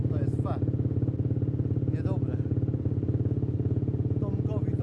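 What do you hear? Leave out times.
Dirt bike engine idling steadily through an FMF exhaust.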